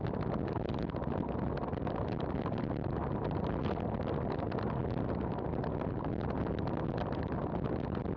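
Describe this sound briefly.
Steady rush of wind over a bike-mounted camera's microphone on a fast road-bike descent at around 60 km/h, with no changes or separate events.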